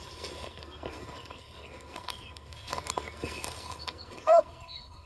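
A beagle running a rabbit gives one short, loud bark about four and a half seconds in. Just before it come a few sharp cracks like brush or footsteps, and birds chirp faintly in the background.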